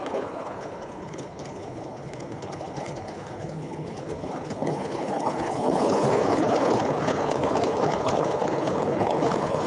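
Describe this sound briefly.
Model trains running along a model railway layout: the rattle of small wheels over the track and the hum of the locomotive motors, swelling as stock passes close.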